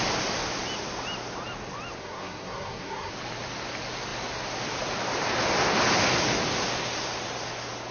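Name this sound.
ocean waves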